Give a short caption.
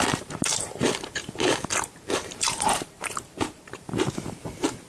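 Ketchup-flavoured Doritos tortilla chips being chewed.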